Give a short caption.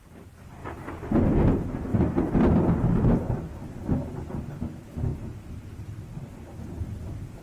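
Thunder over steady rain.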